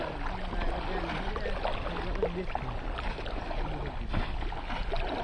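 Muddy water splashing and sloshing as people wade waist-deep and plunge bamboo polo fish traps down into it, with scattered sharper splashes throughout.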